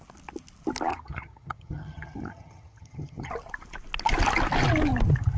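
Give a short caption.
Underwater audio from a diver's camera.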